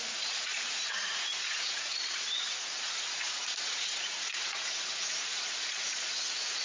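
Small open wood fire under a cooking pot, crackling with a steady hiss and scattered sharp snaps as dry sticks and leaves are fed in. The sound cuts off abruptly near the end.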